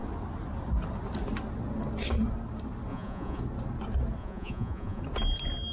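Tern HSD e-bike rolling along a wet, uneven tarmac path, with a steady tyre and road noise. About four sharp knocks come as the bike and its handlebar-mounted camera jolt over bumps in the surface. Near the end a single high ringing tone starts and holds.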